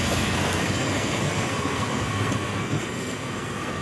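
Steady rumbling noise of vehicle traffic passing on the street, with no clear single event.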